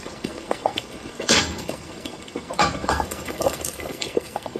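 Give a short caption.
Pots of water and tomato sauce boiling on a stovetop, with clinks and knocks of a pot and utensils.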